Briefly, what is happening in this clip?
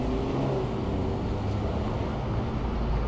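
A motor vehicle drives past on the street.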